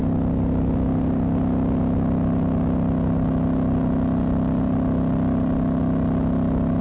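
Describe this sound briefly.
Triumph Scrambler motorcycle engine running loud and steady at a constant cruising speed, with no change in revs.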